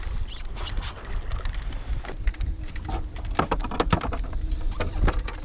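Wind rumbling on the microphone, with irregular clicks, knocks and rattles as a fish is netted and the landing net is handled on the fibreglass boat deck.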